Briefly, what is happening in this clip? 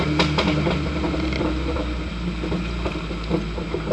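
A 4x4's engine labouring at low speed through mud and ruts.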